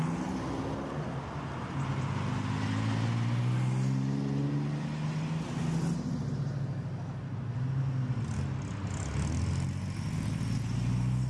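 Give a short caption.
A line of classic cars driving past one after another, engines running and rising in pitch as each accelerates away.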